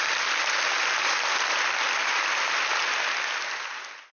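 Audience applauding steadily, easing a little and then cutting off abruptly near the end.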